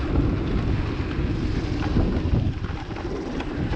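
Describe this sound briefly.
Wind buffeting the microphone over the steady rumble of mountain bike tyres rolling down a flow trail, with brief knocks and rattles scattered through it.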